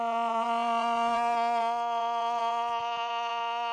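A man holding one loud, steady 'ooh' on a single pitch, sung as loud as he can push it at a phone decibel meter six inches from his mouth, which reads in the mid-80s dB.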